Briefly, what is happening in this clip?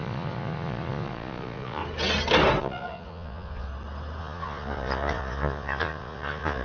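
CAT D7G crawler bulldozer's six-cylinder diesel engine running under load as the machine pushes against a large boulder, its note shifting as the load changes. About eight sharp metallic clanks and knocks from the blade and tracks work against the rock.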